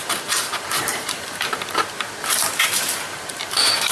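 Small irregular clicks and scrapes of a plastic pry tool and plastic parts being worked inside an open Acer ES1-512 laptop, with one sharp click near the end.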